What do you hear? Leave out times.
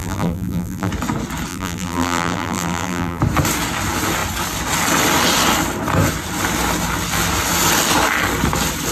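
Soapy sponge being squeezed and kneaded in a sink of sudsy water, the thick lather of dish soap and washing powder squelching and crackling, with wet sloshing as it is dunked.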